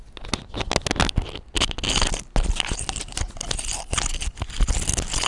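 Clip-on lavalier microphone being handled and fastened onto a shirt: close rustling and scraping against the fabric, with many sharp clicks from the clip. The rustle is loudest near the end.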